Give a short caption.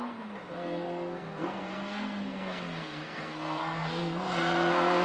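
Race car engine at high revs on a hill-climb run.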